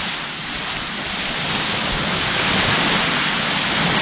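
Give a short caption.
Ocean waves washing onto a beach.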